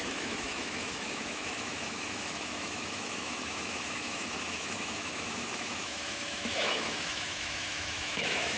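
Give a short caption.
Chicken in a thick chili sauce simmering in a wok, a steady hiss and bubbling.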